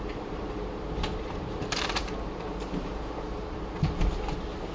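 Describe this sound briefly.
Scattered clicks and knocks of an opened desktop PC tower being handled and moved off a workbench.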